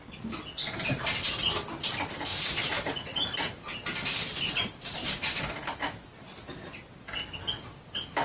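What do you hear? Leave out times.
Small songbird pecking at food in a glass bowl: irregular clicks and taps of its beak and feet on the glass.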